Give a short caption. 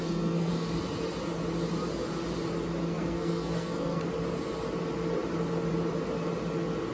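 A Keihan 2600-series electric train standing at the platform, its on-board equipment giving off a steady hum with two constant pitches.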